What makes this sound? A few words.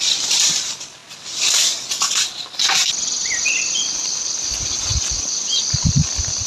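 firewood, insects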